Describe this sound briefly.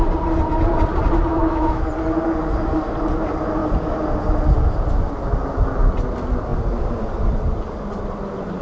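Electric bike's drive motor whining steadily under power.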